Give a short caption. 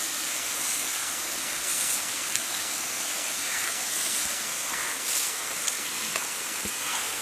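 Steady rushing of a waterfall.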